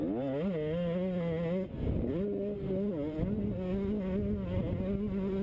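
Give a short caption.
KTM SX 125 two-stroke single-cylinder motocross engine revving hard under way, heard through a helmet-mounted camera with wind noise.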